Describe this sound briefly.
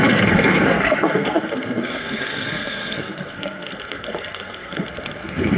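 Scuba regulator breathing heard underwater.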